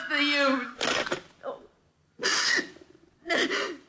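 A distraught woman's voice cries out, then breaks into three sharp gasping breaths about a second apart.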